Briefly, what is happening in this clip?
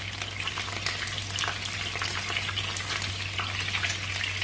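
Chopped red snapper head pieces shallow-frying in hot oil in a wok, nearly browned: a steady sizzle with frequent small crackling pops, over a low steady hum.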